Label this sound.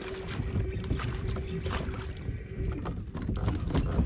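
fish splashing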